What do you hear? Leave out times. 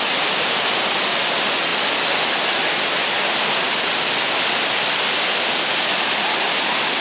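Large waterfall pouring down steep rock slabs, heard close up at its base: a loud, steady rushing hiss that does not change.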